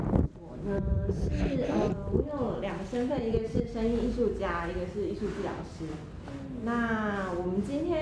社會住宅D區居民聚會 - 親子聚會